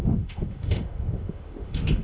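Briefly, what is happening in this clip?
Footsteps on outdoor concrete steps, a series of sharp scuffs and taps, under wind buffeting the camera microphone in irregular low gusts.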